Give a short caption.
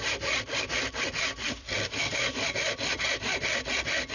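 Hand saw cutting through a wooden pole in rapid, even back-and-forth strokes.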